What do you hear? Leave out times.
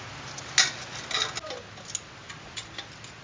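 Tin snips cutting and bending a galvanized metal furring channel.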